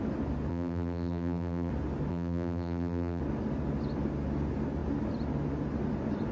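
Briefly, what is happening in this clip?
1995 Bard 3-ton wall-hung heat pump running steadily in cooling mode, a constant mechanical hum with a steady rush of air over it.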